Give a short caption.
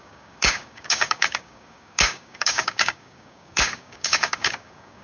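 Tokyo Marui VSR-10 spring-powered bolt-action airsoft rifle with a heavy piston, fired as fast as it can be worked.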